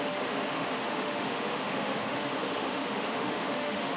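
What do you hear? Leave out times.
Laser engraving machine running: a steady, fan-like hum with several held tones.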